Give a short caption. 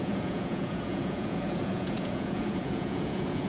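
Steady low background hum.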